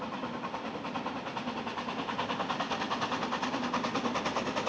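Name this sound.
steam train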